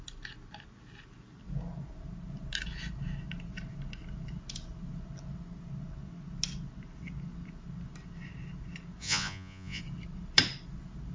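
Handling noise of a thin antenna wire and a plastic enclosure being worked by hand: light rustles and small clicks, with a few sharp plastic clicks in the second half, the loudest near the end. A low steady hum comes in about one and a half seconds in.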